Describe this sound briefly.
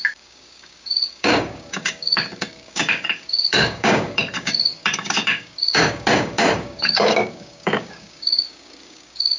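Hammer tapping a brass drift against the steel scroll of a 6-inch three-jaw lathe chuck: a run of sharp metallic taps in quick clusters, each ringing briefly. This is driving the close-fitting bevel-gear scroll out of the chuck body.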